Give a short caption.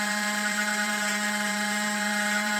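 N-Gravetek Y4S desktop CNC engraving machine running, its spindle and end mill cutting a three-dimensional bust: a steady hum under a high whine with a cutting hiss.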